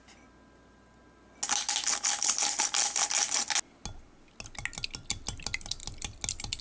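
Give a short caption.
Eggs whisked briskly with a wire whisk in a glass Pyrex measuring jug.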